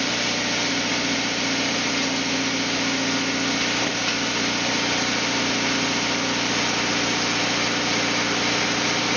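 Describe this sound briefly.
2021 Subaru Crosstrek's 2.5-litre FB25D flat-four boxer engine at a steady fast idle shortly after a cold start, the engine still cold.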